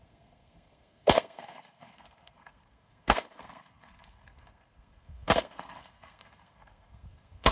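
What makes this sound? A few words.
pistol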